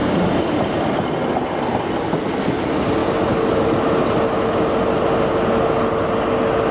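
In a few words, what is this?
diesel locomotive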